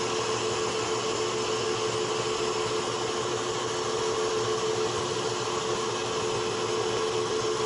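Scroll saw running steadily, its blade cutting through a wooden board along a paper template, with a steady hum under the noise of the cut.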